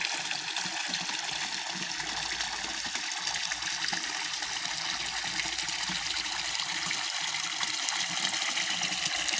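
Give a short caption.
Small garden-pond waterfall: water pouring steadily over a stone lip into the pond, a continuous trickling splash.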